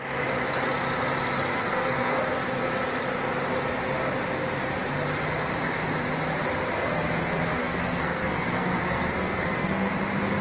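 Diesel engine of a Brasil Sul intercity coach pulling away from a bus-station bay, its note rising in a few steps as it accelerates, over a steady din of idling buses and traffic.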